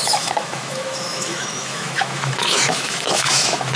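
A black Labrador retriever chews and mouths a spiky rubber ball, with wet clicks and snuffling breaths. A few louder noisy bursts come in the second half as the ball is worked loose from its mouth.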